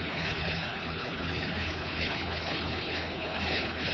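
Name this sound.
combine harvester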